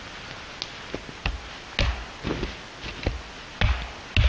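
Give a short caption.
Splitting a log round with an axe, its back struck with a hatchet.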